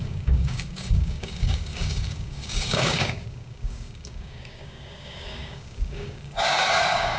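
Pringles chips clicking and tapping against a wooden desktop as a ring of stacked chips is handled, with a short sharp breath about two and a half seconds in. Near the end comes a loud, breathy sigh that starts suddenly and fades out over a second or so.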